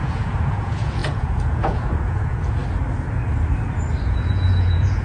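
Microfiber towel being rubbed over a car's painted hood, faint, over a steady low hum, with a few light clicks.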